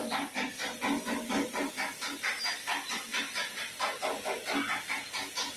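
Pressurised coolant from an overheated Lexus 5.7 V8 hissing out as steam at the radiator cap, which is being eased open under a rag. The hiss starts suddenly and spurts in quick pulses, about four or five a second.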